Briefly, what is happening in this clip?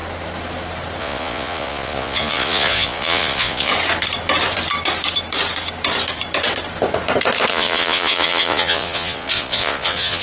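Two metal spatulas chopping and scraping on the frozen steel plate of a rolled ice cream machine, working a freezing chocolate milk base.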